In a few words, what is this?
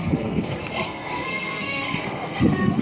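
voices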